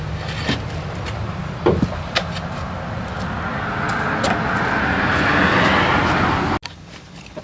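A passing vehicle's noise swells over a few seconds and is cut off abruptly near the end, over a steady low hum. A few light knocks come early on.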